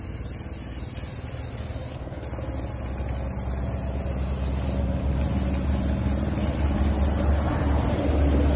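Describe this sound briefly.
Aerosol spray-paint can hissing in long continuous sprays as yellow paint goes onto a cement flower pot. The spray grows louder.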